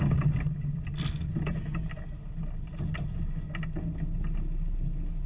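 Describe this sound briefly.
STAR 660 6x6 military truck's engine running steadily under load as it drives slowly over rough ground, heard from inside the cab, with frequent short knocks and rattles.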